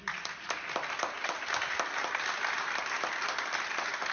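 Audience applause with many hands clapping. It builds up over the first second and then holds steady.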